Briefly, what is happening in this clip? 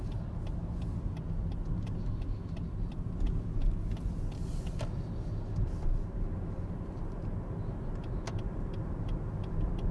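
Interior cabin sound of a 2020 Lexus ES 350 with its 3.5-litre V6 on the road.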